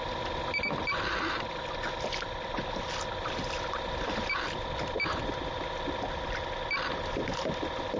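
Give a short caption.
A boat's motor running steadily with a constant whine, and faint scattered ticks and knocks over it.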